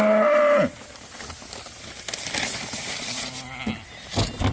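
A cow's long moo that ends about a second in. Near the end come two sharp thumps.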